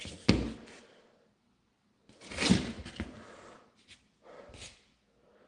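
Handling noise from a plastic flashlight: a knock about half a second in, then a longer scraping rustle a couple of seconds later, the loudest sound, and a few softer scuffs as the light is set down on a cardboard surface.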